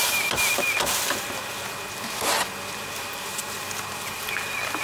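Honeybees buzzing steadily around an open hive's top feeder, with several sharp knocks in the first second and again near the end, and a short rustle about halfway through.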